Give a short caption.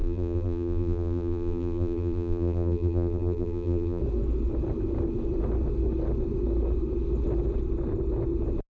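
Steady low wind rumble and tyre noise on a camera riding along on a bicycle at speed.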